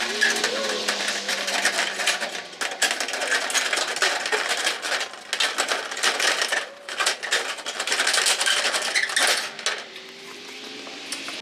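Tin snips cutting a galvanized corrugated steel roofing sheet: a quick, continuous run of sharp metallic crunches and clicks as the blades bite through the sheet, with short pauses about six and a half and nine and a half seconds in.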